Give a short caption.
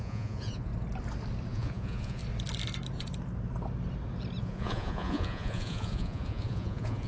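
Boat motor running steadily with a low, even hum, with a few short clicks and rubbing from a baitcasting reel and rod being handled during a fish fight.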